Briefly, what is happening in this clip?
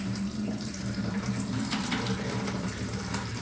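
Residual water draining out of an open copper water-heater supply pipe into a plastic bucket.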